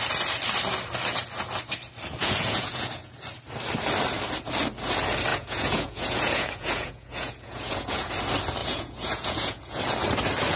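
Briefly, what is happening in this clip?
Tissue paper crinkling and rustling as a fox squirrel bites and drags it about.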